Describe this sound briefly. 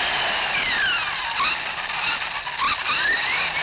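RC car's motor and drivetrain whining under an onboard microphone, with a steady rush of wheel noise.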